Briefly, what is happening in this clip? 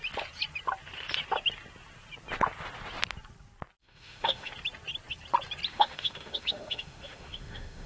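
Newly hatched chicks peeping over and over, short high chirps.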